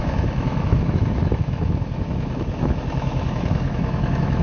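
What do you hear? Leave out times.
Massey Ferguson 35 tractor's diesel engine running steadily at a low, even speed.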